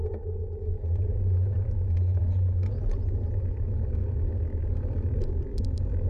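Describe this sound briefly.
A vehicle driving along a concrete road: a steady low engine and tyre rumble with scattered crackles and scrapes.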